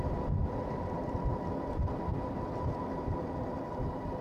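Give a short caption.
Wind buffeting the microphone of a handlebar camera on a moving bicycle, in uneven low gusts.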